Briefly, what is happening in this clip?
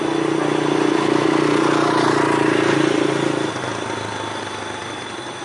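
A car driving past on the road.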